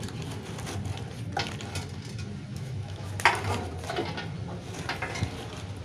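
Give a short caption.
Charcoal lumps and a wire grill rack being handled while a charcoal fire is set up: scattered light clinks and knocks over a faint low hum.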